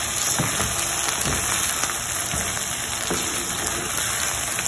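Raw chicken pieces sizzling in hot oil and fried onions in a frying pan at the start of browning, with a steady hiss. A wooden spatula stirs them, scraping against the pan a few times.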